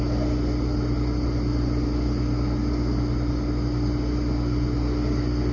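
Steady, even hum with a constant low tone and no changes or separate events.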